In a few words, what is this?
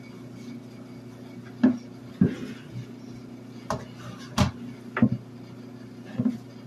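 knife on cutting board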